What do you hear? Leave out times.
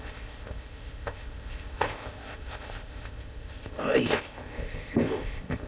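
A quiet room with a steady low hum. Scattered light clicks and knocks.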